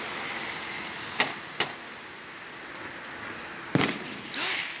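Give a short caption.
Firework bangs over steady road-traffic noise from a car passing.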